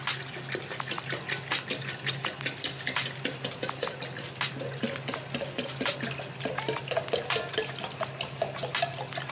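Water pouring from a plastic bottle into a stainless-steel electric kettle, splashing irregularly, with a tone that rises in pitch over the second half as the kettle fills.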